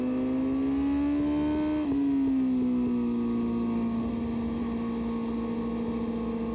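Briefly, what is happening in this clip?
2021 Honda Fireblade SP's inline-four engine running hard on a track lap, heard from on the bike. The engine note climbs under acceleration and falls off into corners.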